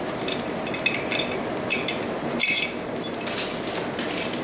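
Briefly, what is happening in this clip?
Rabbeting plane shaving the rabbet of a wooden door jamb, in a run of quick rasping strokes.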